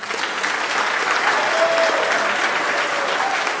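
Crowd applauding, swelling within the first half second and then holding steady.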